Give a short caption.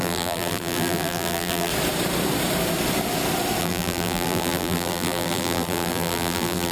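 Go-kart engine running hard at racing speed, its pitch rising and falling through the corners, with wind buffeting the onboard microphone.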